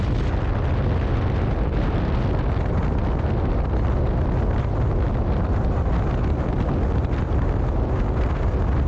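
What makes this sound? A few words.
jet ski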